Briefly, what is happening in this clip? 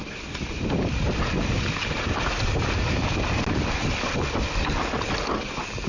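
Mountain bike descending a dirt forest trail at speed: wind buffeting the camera microphone, tyres rolling over dirt and roots, and the bike rattling over bumps, with a steady high-pitched buzz running underneath.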